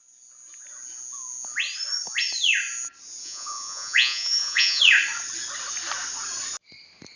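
Bird calls over a steady high-pitched insect drone: two pairs of loud whistles, each sweeping sharply up and falling back down. The sound cuts off abruptly twice, as edited.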